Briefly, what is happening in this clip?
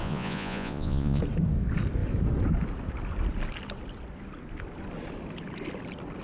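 Seawater sloshing and splashing around a surfer lying on his surfboard, with wind on the microphone and scattered small splashes.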